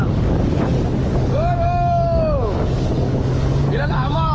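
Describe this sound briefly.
Outboard motor driving a small boat at speed, a steady low hum under loud wind on the microphone and rushing water from the hull. Voices call out several times over it.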